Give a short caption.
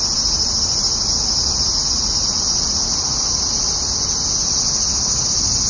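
Cicadas singing in a continuous, high-pitched chorus that holds steady without a break.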